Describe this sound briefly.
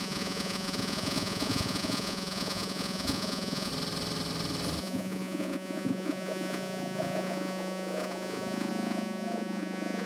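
LS3 376 cubic-inch V8 with Borla stack fuel injection on an engine dyno. It idles.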